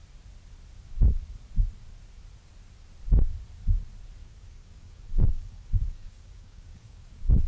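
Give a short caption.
A human heart heard through a stethoscope on the chest.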